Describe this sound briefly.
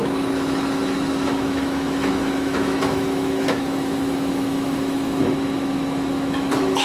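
Kitamura Mycenter 4 vertical machining center's automatic tool changer cycling: a steady machine hum with scattered clicks and knocks as the changer arm swings.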